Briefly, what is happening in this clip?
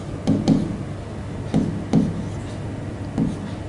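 Stylus tapping and scratching on a pen tablet during handwriting.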